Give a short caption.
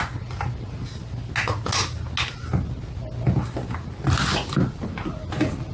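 Scattered sharp clicks and knocks of hard plastic as a hot glue gun's housing halves are handled and pressed together during reassembly.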